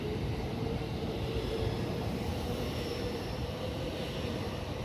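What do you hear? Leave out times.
JR West stainless-steel electric commuter train moving along the station platform: a steady rumble of wheels on rail under the whine of its electric traction motors.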